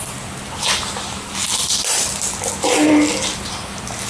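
Slime being squeezed and stretched by hand, giving a few short, faint squelches and pops.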